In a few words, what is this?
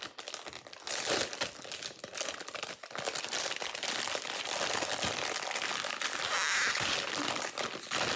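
plastic packaging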